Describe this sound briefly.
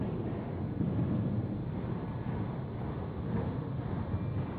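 Horse cantering on the sand footing of an indoor arena.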